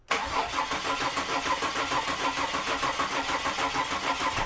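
Turbocharged Ford Barra inline-six cranking on its starter motor for about four seconds, with a fast, even chug of compression strokes. It never fires or catches: the engine is not even sputtering.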